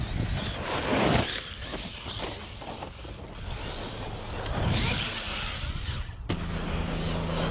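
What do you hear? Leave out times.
Electric 1/8-scale Arrma Kraton EXB RC truck being driven hard: a motor whine that rises and falls with the throttle over tyre and dirt noise, with several sharp knocks from landings and hits.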